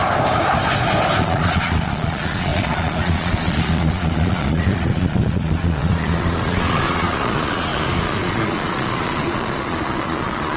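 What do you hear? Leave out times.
Jet airliner engines at high power on takeoff.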